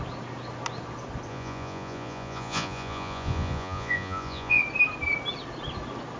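Small songbird giving a quick run of short, high chirps about two-thirds of the way through, over faint steady outdoor background noise. A single faint click comes about two and a half seconds in.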